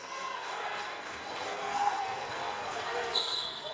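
Game sound from a college basketball arena: a steady crowd murmur with the ball being dribbled on the hardwood court. Near the end comes a short high whistle blast, a referee's whistle calling a foul on a drive to the basket.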